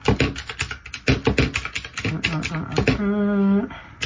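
Calculator keys being pressed in quick, uneven runs of clicks while a column of figures is added up. A short hummed "mmm" comes a little after three seconds in.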